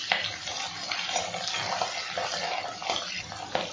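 Chopped red onions sizzling in hot oil with fennel seeds in an iron kadai: a steady frying hiss with a couple of sharp clicks near the start.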